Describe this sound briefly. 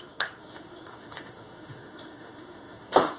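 Siamese cat eating kibble softened in a ceramic bowl of water: scattered sharp clicks and clinks at the bowl.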